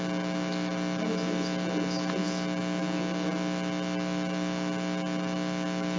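Steady electrical mains hum with several tones stacked on one another, low in level, with faint indistinct sounds now and then.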